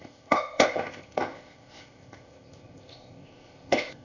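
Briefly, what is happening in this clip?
A stone cooking pot and a steel vessel knocking and clinking as a little water is swished around the pot to rinse out leftover mashed greens and poured into the steel vessel.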